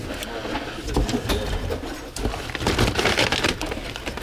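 Metal hand tools and parts clinking and knocking as they are picked up and sorted, with a quick run of clicks about three seconds in and a sharper knock near the end.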